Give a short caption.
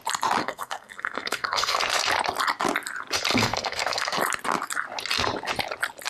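A Samoyed eating dry kibble from a plastic slow-feeder bowl, picked up close: a steady run of crunching and chewing that comes in bursts with brief pauses.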